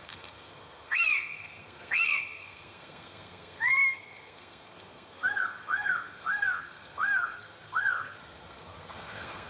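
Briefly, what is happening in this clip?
Male birds-of-paradise calling at a display tree: loud short calls, each rising and falling in pitch, repeated in quick series.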